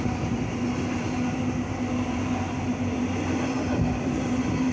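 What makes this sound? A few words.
freight train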